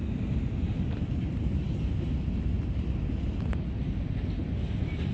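Wind buffeting the microphone: a heavy, uneven low rumble, with a faint click about three and a half seconds in.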